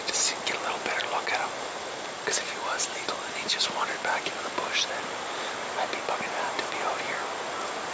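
A person whispering in short, breathy phrases with hissy consonants.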